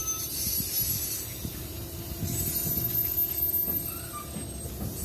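Amtrak Superliner passenger cars rolling past on curved track: a steady rumble and knocking of wheels on the rails, with a thin wheel squeal from the curve.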